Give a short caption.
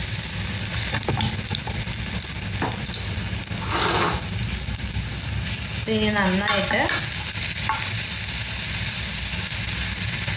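Ginger-garlic paste sizzling in hot olive oil in a pan, with a steady frying hiss. A spoon stirs and scrapes the pan now and then, giving a few short clicks.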